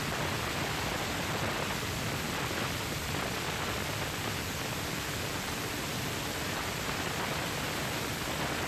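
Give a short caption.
Wind rushing over a phone microphone on a moving motorcycle, a loud steady hiss, with the Honda CBR1100XX's engine hum faintly underneath.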